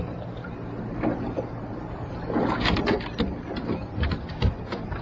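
Scattered knocks and clatter in an aluminium skiff as the crew move gear and handle the nets, thickest in the second half, over a low rumble.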